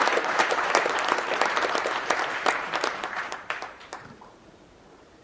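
Audience applauding, the dense clapping thinning out and dying away about three to four seconds in.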